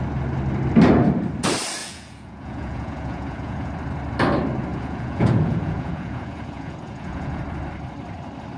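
Dump truck's diesel engine running while its raised bed is lowered after dumping gravel, with a metal clank about a second in, a short sharp air hiss just after it, and two more clanks a few seconds later.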